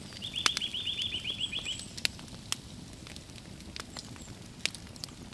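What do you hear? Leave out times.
Light pattering and scattered sharp ticks of snow dropping from trees.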